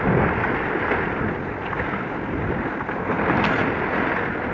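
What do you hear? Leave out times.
Wind buffeting the microphone over a steady sea-and-harbour rumble.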